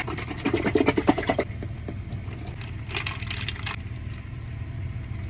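A carton of coconut milk shaken hard, a quick rattling slosh that stops about one and a half seconds in. About three seconds in comes a brief scraping clink of a straw stirring ice in a glass.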